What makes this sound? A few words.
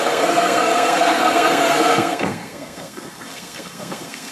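steam locomotive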